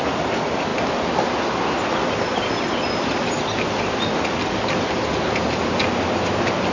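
Steady outdoor background noise with a few faint, short bird chirps and scattered light clicks.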